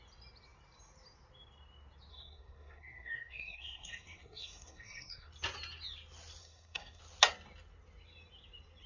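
Sharp clicks from a twin-burner camping gas stove as its control knob is worked to light the burner, a few between about five and a half and seven and a half seconds in, the last the loudest. Birds chirp throughout.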